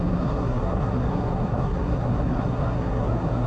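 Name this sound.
truck engine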